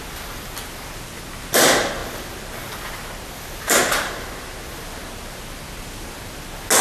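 Airsoft gun shots: a single sharp crack about one and a half seconds in, a softer one about two seconds later, then a quick burst of about four near the end.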